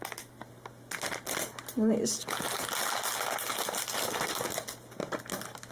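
Foil blind-bag packet crinkling and rustling in the hands as it is handled and opened, starting about half a second in and thickening into continuous crinkling through the middle.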